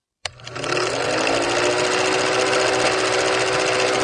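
Film projector running: a steady, rapid mechanical clatter with a faint hum, starting about half a second in.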